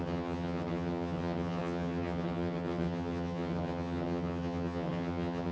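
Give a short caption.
A motorboat running at speed across a lake, heard as a loud, steady rush of wind buffeting the microphone over the engine and the hull on the water.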